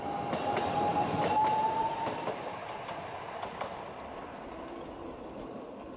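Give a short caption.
Level crossing alarm on the Toei Arakawa Line sounding its standard kan-kan at a slow tempo, while a tram passes.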